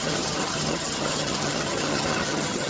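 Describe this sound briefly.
Flux-core wire welder laying a continuous bead: the arc crackles and sizzles steadily while spatter flies.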